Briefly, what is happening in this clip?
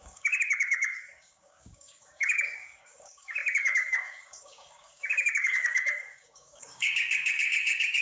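Yellow-vented bulbul (trucukan) calling, as a lure recording that the uploader labels a female calling to a male.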